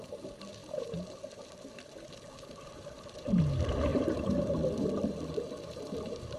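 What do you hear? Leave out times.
Underwater sound of scuba divers breathing through regulators: irregular rushes of exhaled bubbles.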